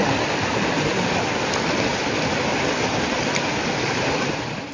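Shallow river rapids running over rocks: a steady rush of water that drops away sharply near the end.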